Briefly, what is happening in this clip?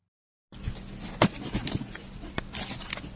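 Small clicks and scrapes of fingers handling the laptop's battery cable plug, over a faint steady hiss.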